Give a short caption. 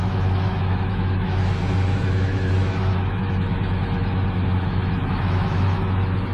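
Large farm tractor's diesel engine running steadily, a low, even drone.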